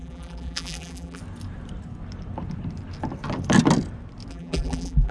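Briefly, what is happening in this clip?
Small clicks, rattles and rustles of hands working a lure's hook out of a largemouth bass's mouth over a landing net.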